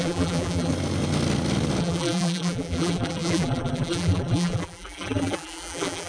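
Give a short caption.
Lidl straight grinder with a rotary burr carving olive wood, its motor pitch sagging and recovering as the burr bites in and eases off. It drops away briefly a few times where the burr leaves the wood.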